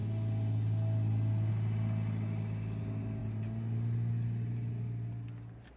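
An engine running steadily at a constant low pitch, swelling slightly and then cutting off about five and a half seconds in.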